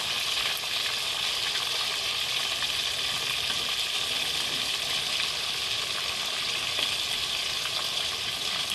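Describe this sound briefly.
Masala-coated fish pieces frying in hot oil in a pan.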